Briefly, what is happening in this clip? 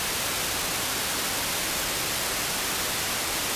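Steady hiss of an FM radio receiver with its squelch open and no signal: an SDR tuned to the ISS downlink on 145.800 MHz, giving only white noise while the station is not transmitting.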